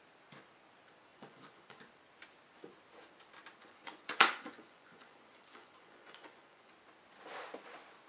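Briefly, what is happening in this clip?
Hands handling a plastic laptop case.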